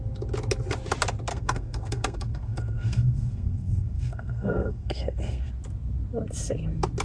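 Typing on a smartphone: a quick run of light taps about half a second in and a few more near the end, over a low steady hum.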